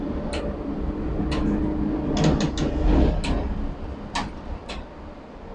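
Overhead crane hoist running with a steady hum and low rumble while it lifts a ladle of molten steel; the hum dies away a little over two and a half seconds in. Sharp clicks sound about once a second throughout, with a quick cluster just before the hum stops.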